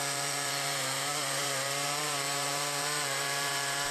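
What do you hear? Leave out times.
A Stihl MS 170, a small 30 cc two-stroke chainsaw, running at full throttle in an Alaskan chainsaw mill, ripping lengthwise through a log.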